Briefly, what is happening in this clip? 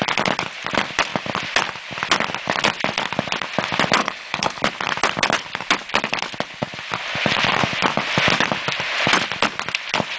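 Rifle shots from many shooters along a high-power rifle firing line during a rapid-fire string.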